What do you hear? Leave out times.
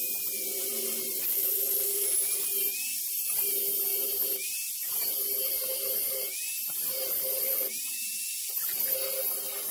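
Angle grinder with a thin cut-off disc cutting a slot along a square steel tube.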